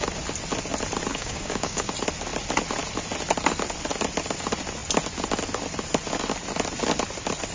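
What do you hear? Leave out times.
Soft, gentle rain falling steadily on trees and grass, with many single drops ticking close by.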